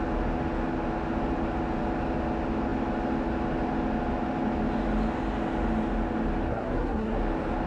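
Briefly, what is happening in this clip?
Heavy diesel truck engines running steadily, with several short hisses of released air.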